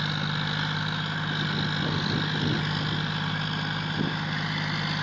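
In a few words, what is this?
tractor engine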